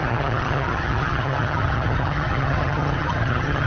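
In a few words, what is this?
bicycle ride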